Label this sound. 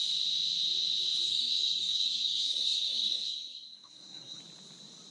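insects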